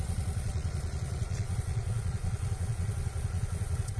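Motorcycle engine idling steadily, a fast, even low pulse.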